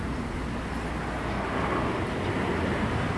Fuli Township, Hualien County - beside the tracks
beside the tracks, Traffic Sound, Train traveling through, Very hot weather
Zoom H2n MS+ XY